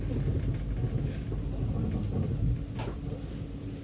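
E2 class tram's interior, rolling slowly: a low, steady rumble from the running gear with a steady hum over it, and one sharp clunk about three seconds in.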